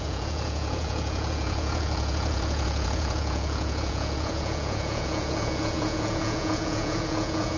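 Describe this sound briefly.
2002 Cummins ISL inline-six diesel engine idling with a high turbocharger whine winding down.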